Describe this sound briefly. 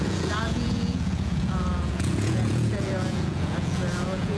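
Speech in short phrases over a steady low rumble.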